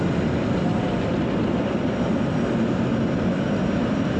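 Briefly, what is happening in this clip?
Jet engines of a taxiing twin-engine airliner running at low thrust.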